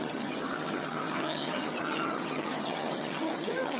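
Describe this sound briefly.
Outdoor garden ambience: a steady hiss with a few faint bird chirps.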